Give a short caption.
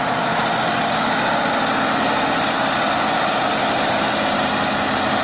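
Classic diesel semi-tractor engines running as the trucks drive slowly past one after another.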